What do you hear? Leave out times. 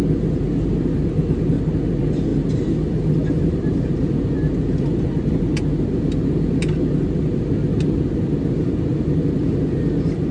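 Steady low rumble of an airliner cabin in cruise flight, jet engine and airflow noise heard from a window seat over the wing.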